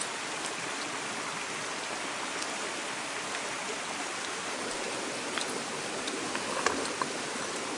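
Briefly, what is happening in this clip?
Steady rushing of a shallow river flowing over rocks.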